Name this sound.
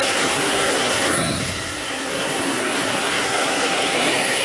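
gas torch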